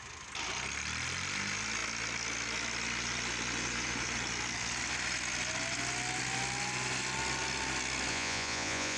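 Massey Ferguson 260 Turbo tractor's three-cylinder diesel engine revving up about half a second in and then running steadily at high revs under heavy load, pulling against a chained tractor.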